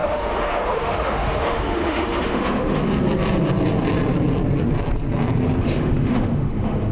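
F-16 fighter jet engine noise, loud and steady, sinking in pitch as the jet climbs away, with sharp crackles between about two and six and a half seconds in.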